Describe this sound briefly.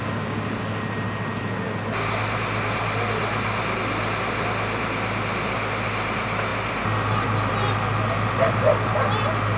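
Fire engines running steadily at the scene, a low, even hum, with indistinct voices in the background.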